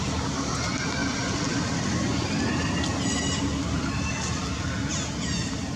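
Outdoor background of a steady low rumble, with a few short, high chirps that fall in pitch, one about a third of the way in and another near the end.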